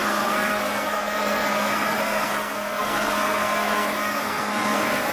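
Cordless 12-volt Werktough leaf blower running, a steady motor whine over the rush of air from the nozzle, easing briefly about two and a half seconds in.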